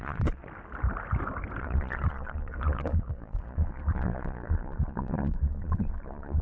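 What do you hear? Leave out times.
Turbulent whitewater churning and gurgling, heard muffled through an underwater camera beneath a capsized kayak, with frequent dull low thumps and knocks.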